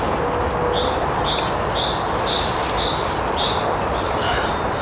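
A small bird singing a run of about seven short, high notes, each a lower note stepping up to a higher one, at a little under two a second, over a steady hiss.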